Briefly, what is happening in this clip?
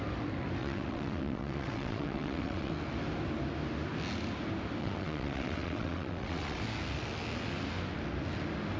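Several motocross bikes racing around an indoor dirt track, their engines revving and running together in a loud, continuous blare under a covered arena roof.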